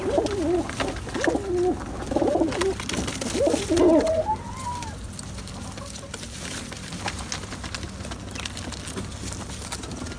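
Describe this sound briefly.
Domestic pigeons cooing, several low, wavering coos overlapping.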